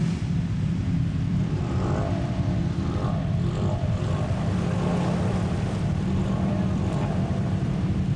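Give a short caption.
Off-road vehicle engine running steadily and close, a low continuous drone.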